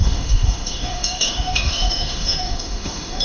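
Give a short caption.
Cowbells on grazing cows, clanking and ringing continuously.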